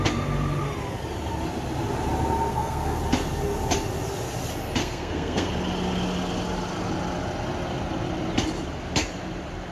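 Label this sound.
diesel train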